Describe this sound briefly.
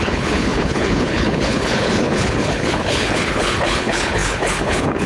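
Freight train boxcars rolling past on steel wheels, with a loud rumble and rapid clickety-clack over the rail joints.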